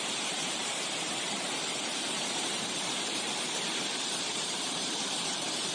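Floodwater rushing through the open gates of the Gandak barrage: a steady, loud rush of turbulent water during a heavy flood discharge.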